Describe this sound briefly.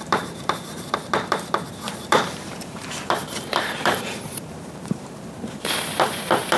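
Chalk writing on a blackboard: bursts of quick taps and scratches as letters are formed, with short pauses between strokes of writing.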